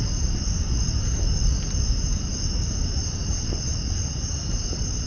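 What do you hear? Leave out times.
Steady chorus of night insects, mostly crickets, a continuous high chirring at two pitches, over a low rumble.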